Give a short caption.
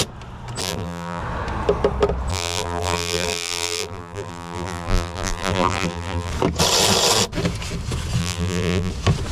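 Hands working in an engine bay with a spark plug socket on an extension and the air intake tube: rubbing and scraping, three longer scraping bursts, and scattered sharp clicks of metal tools and parts.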